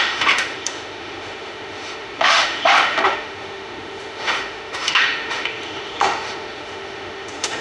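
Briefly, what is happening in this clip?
Marinated fish steaks being turned and pressed by hand in a shallow pan: about ten scattered short knocks and clatters of fish and fingers against the pan, some in quick pairs.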